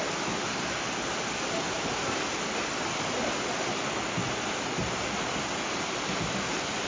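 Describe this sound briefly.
Steady rushing of white water in a small rocky river swollen after heavy rain, pouring over boulders and rock drops.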